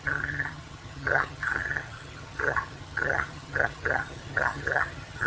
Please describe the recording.
Sound effects > Objects / House appliances
A very strange noise my fridge was making. Sounds like a metallic gurgling. Could be used as a machine sound, or it's also reminiscent of a frog.